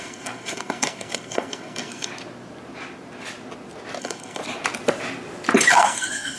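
Small clicks and crinkling rustles of cosmetic packaging being handled and opened, then a louder, longer burst of rustling about five and a half seconds in.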